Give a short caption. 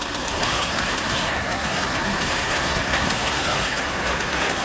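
Steady low running of a fire truck's idling diesel engine.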